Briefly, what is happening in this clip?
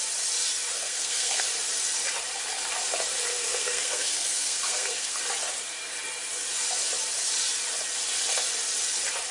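Handheld bidet sprayer spraying water in a steady hiss, with small swells in level.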